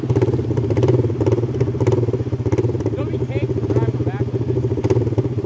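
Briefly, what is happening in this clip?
ATV engines idling steadily, with brief voices breaking in a few times.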